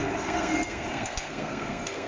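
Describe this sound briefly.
Steel wire mesh roll being slid off the mandrel of a mesh rolling machine: a steady mechanical rumble with metal rattling and scattered clicks.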